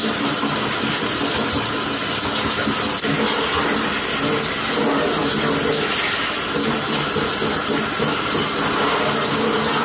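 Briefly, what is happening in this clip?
Handheld shower head spraying water steadily onto a dog's wet coat, the spray hissing and splashing without a break.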